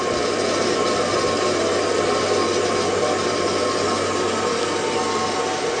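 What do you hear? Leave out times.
Water-filled ultrasonic tank in operation with its liquid circulating: a steady hiss with a low hum and a few faint steady tones.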